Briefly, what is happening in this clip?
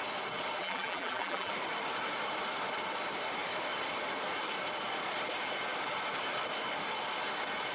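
Nilgiri Mountain Railway metre-gauge coaches rolling round a curve: a steady rumble and rattle of the wheels on the rails.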